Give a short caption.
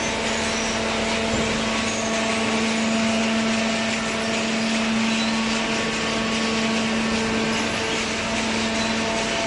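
Horizontal cardboard baling press running: a steady machine hum with a constant whine over a rushing noise.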